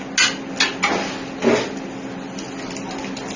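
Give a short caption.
Small clicks and knocks of metal jack plugs and earphone leads being handled and plugged in at a test bench.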